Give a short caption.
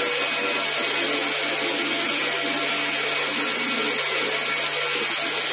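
Water spraying steadily with an even hiss as a shaggy rug is rinsed, with a faint steady hum underneath.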